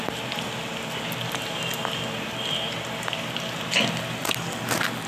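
Puppies eating roti and jostling in a wire crate: scattered small clicks and taps, with a louder cluster of clicks and knocks near the end.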